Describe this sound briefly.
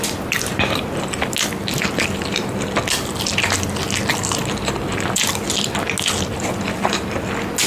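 Close-miked chewing of masala-fried hard-boiled eggs, with many sharp, irregular mouth clicks and smacks.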